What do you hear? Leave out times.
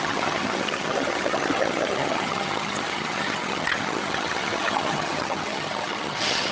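Stream water running steadily over and between boulders.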